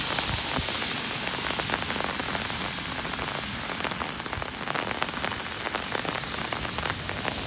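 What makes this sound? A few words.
rain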